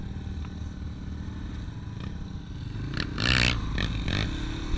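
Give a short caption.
Dirt bike engine heard from on board the bike as it is ridden over sand, under a noisy rush.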